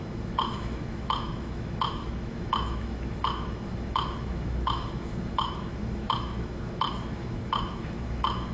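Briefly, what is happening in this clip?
A metronome ticking a steady beat, about 85 clicks a minute, short and dry, over a faint hum.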